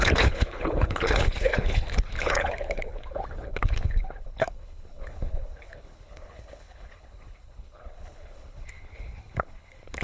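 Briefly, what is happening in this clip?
A short rising cry.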